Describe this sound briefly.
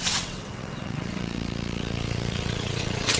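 Hand pruning shears snipping through small lychee twigs.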